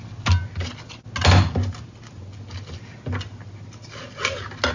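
A handful of dull knocks and thuds from a knife and handled cabbage leaves on a plastic cutting board as boiled cabbage leaves are laid out and trimmed; the loudest comes about one and a half seconds in, with two more close together near the end.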